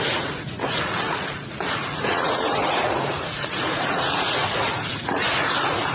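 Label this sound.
crumbled block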